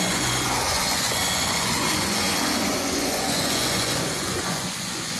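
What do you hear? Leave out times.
Small electric motors of a remote-controlled LEGO Technic tracked skid steer whirring as it drives, stopping and starting again several times with brief pauses.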